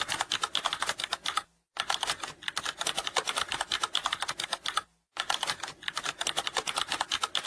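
Rapid computer-keyboard typing: a fast, steady run of keystrokes broken by two short pauses, about one and a half seconds in and about five seconds in.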